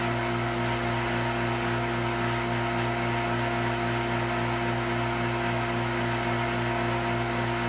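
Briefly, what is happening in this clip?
Homemade breath-fed CO2 laser rig running.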